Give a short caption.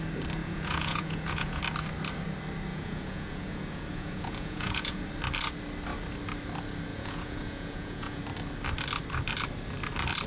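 Computer mouse clicks, scattered sharp clicks, some in quick little runs, over a steady faint electrical hum and room noise.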